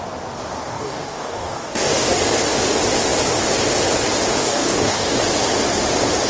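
Water from a small river cascade pouring over a ledge into a pool, a steady rush that jumps louder about one and a half seconds in.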